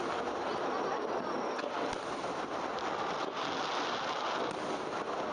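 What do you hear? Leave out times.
Aerial firework shells bursting overhead: about seven sharp bangs at irregular intervals.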